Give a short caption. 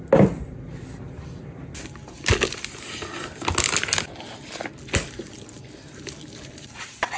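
Kitchen food-prep handling sounds: intermittent rustling and crinkling of plastic packaging, clinks and knocks against a stainless-steel mixing bowl and pans, with a few sharp knocks.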